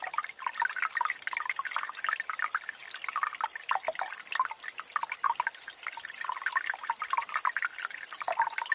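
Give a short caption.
Small mountain stream trickling between rocks: a steady, busy patter of little drips and gurgles with no lull.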